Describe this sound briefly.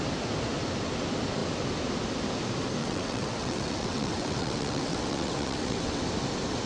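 Muddy flash-flood water rushing down a rocky gully: a steady, loud rush of torrent noise.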